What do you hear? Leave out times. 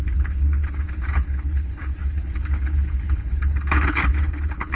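Steady wind rush and low rumble of airflow buffeting a camera mounted on a hang glider's wing during a low glide.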